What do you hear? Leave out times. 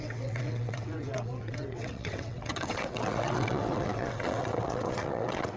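Skateboards rolling on concrete, with the sharp clacks of boards being popped and landed during flat-ground tricks.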